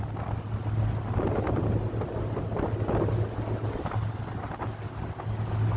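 Staten Island Ferry running under way, its engines giving a steady low drone, with wind gusting across the microphone on the open deck.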